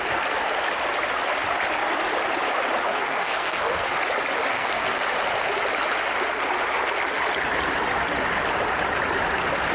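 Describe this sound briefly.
Shallow woodland brook rippling over stones and debris: a steady, even babble of running water.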